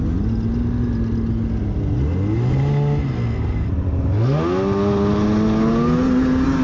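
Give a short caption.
Snowmobile engines running at speed on the trail, loud.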